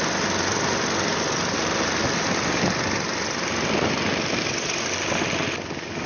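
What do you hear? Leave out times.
Small fishing boat's engine running with a fast, hard knocking beat, under a steady hiss of rain and wind.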